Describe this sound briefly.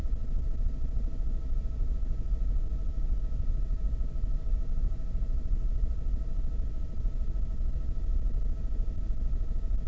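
Helicopter in level flight heard from inside the cabin: a loud, steady low rumble of rotor and engine with a constant high whine over it.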